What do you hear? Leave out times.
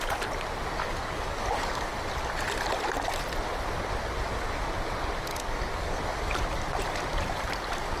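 Water splashing and sloshing close by as a hooked brown trout is played at the surface near the shore rocks, with scattered short splashes.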